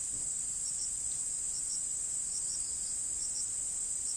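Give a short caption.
Tropical forest insects: a continuous high-pitched drone.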